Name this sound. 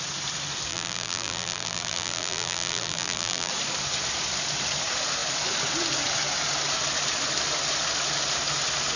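waterfall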